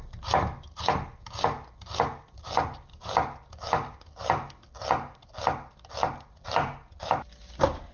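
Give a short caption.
Santoku knife slicing an onion on a wooden cutting board.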